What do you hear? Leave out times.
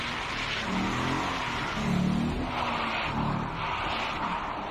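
Drift car engine revving up and down again and again, with tyres squealing and skidding through the slides.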